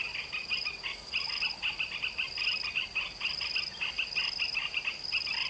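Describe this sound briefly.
High, rapid chirping calls over a steady high-pitched ring.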